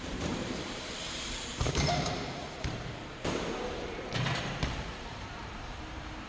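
BMX bike riding on skatepark ramps in a large hall: tyres rolling over concrete and wooden ramps, with several sharp thuds and clanks from landings and the bike hitting the ramps.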